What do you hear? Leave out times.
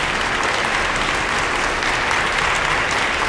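Audience applauding steadily.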